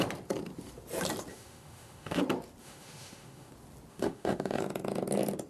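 Metal hand tool scraping and knocking against a wooden beehive frame while prying out its plastic foundation: several separate sharp scrapes and knocks, then a longer stretch of rapid scraping near the end.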